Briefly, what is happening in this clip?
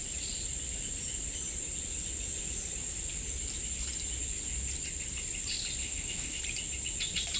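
Insect chorus: a steady high-pitched drone, with short rapid trills breaking in several times, over a low steady rumble.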